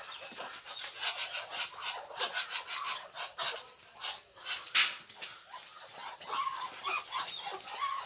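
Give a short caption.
Muscovy ducks calling.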